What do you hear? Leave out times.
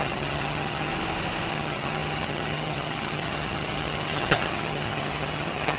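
A truck engine running steadily at idle.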